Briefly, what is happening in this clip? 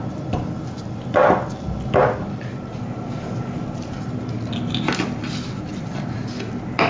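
Five sharp clicks and taps of a metal spoon and small knife against the table and a wooden cutting board while fresh cherries are pitted and cut in half.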